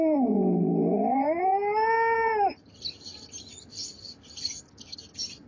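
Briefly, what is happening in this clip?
A domestic cat yowling: two long, drawn-out caterwauls.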